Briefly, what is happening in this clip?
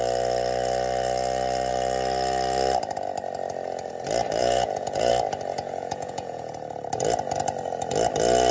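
Chainsaw in a Granberg Alaskan chainsaw mill ripping through an oak round.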